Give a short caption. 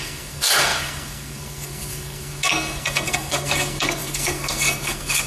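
Scattered metal clinks and taps from U-bolt nuts, washers and the steel bracket being handled and started on the leaf-spring U-bolts of a Ford F450, with a few louder sharp metal knocks.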